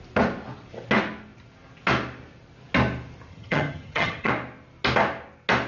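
About a dozen sharp knocks on a hard surface, irregularly spaced less than a second apart, each dying away quickly.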